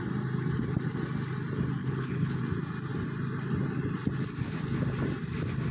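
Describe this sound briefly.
Motorcycle riding on a wet road in the rain: a steady engine hum under a continuous hiss of tyres on water and rain.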